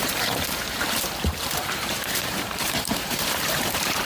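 Wading footsteps in soft wet mud: irregular squelches and splats from rubber boots, with crackles from trampled dead plant stalks.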